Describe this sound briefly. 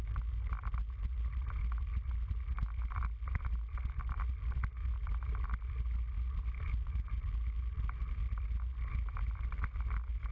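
Mountain bike riding over a rough dirt track, its rumble and rattles mixed with a steady low wind rush on the camera microphone.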